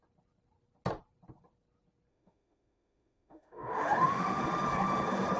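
Plastic clicks as a food processor's lid and feed-tube pusher are set in place, then about three and a half seconds in its motor starts with a rising whine and runs steadily, blending chickpeas into hummus.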